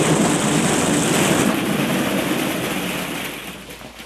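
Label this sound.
plastic balls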